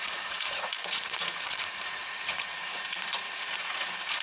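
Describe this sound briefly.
Small irregular clicks and scrapes of fingers handling a 3D-printed plastic foot and threading fishing line through its holes.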